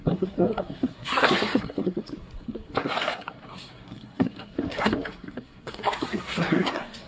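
Hooked bass splashing at the surface beside a kayak as it is played in and netted: several loud splashy bursts among short knocks and clicks from gear on the hull.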